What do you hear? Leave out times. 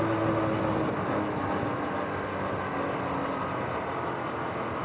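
Small step-through motorcycle engine running under way.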